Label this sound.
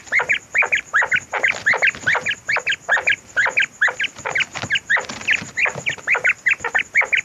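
quail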